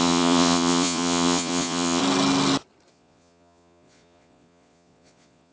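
Small electric motor spinning an abrasive grinding disc, running steadily with a hum and a high hiss, stopping abruptly about two and a half seconds in. After that it is nearly quiet, with one faint metallic click as nuts are handled on a bolt.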